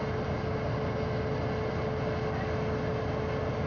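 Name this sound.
diesel locomotive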